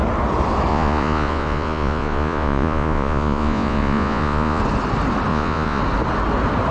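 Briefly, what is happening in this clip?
Road traffic noise on a busy street, heard from a moving e-bike, with a steady low rumble throughout.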